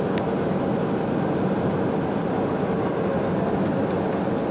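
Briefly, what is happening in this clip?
Steady cabin noise inside a Boeing airliner on descent: the even rush of jet engines and airflow with a constant hum.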